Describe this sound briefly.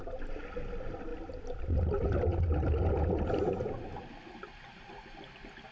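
Underwater water noise picked up by the camera.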